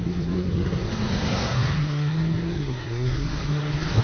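Side-by-side off-road vehicle's engine running under throttle while driving through shallow surf: its pitch drops about one and a half seconds in, dips again near three seconds and climbs back. Splashing water hisses under it, heaviest around the middle.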